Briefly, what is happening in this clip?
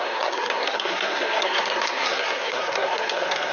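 Lionel O-gauge toy train running on FasTrack, heard from a camera riding on the train: a steady running noise with irregular clicking from the wheels and track.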